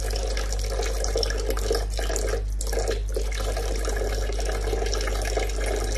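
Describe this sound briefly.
Kitchen faucet running in a thin stream into a sink, splashing steadily.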